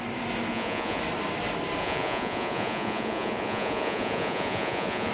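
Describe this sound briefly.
Jet engines of an Airbus A320neo climbing overhead just after takeoff, a steady, loud rushing rumble.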